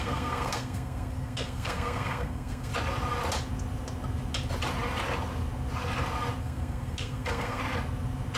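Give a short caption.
Disc drawer mechanism of a Philips CDR820 CD recorder moving its tray out and in, a run of short mechanical whirs and clicks over a steady low hum. The drawer now moves, but the unit's drawer-position switch still reads it as open.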